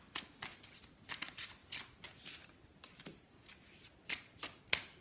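Tarot cards being handled and laid down on a cloth: a string of sharp card clicks and flicks, irregular, a dozen or more over a few seconds.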